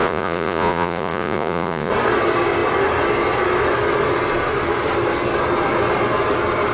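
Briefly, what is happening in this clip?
Steady whir of a small electric motor with a hum, running unbroken.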